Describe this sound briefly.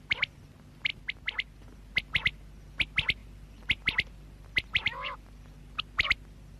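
Quail (batair) calling.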